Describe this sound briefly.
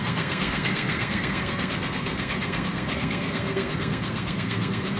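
Three-cylinder A1 Pacific steam locomotive 60163 Tornado working hard.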